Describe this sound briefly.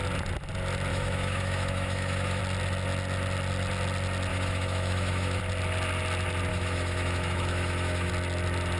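Honda RC51's 90-degree V-twin engine running steadily at cruising speed.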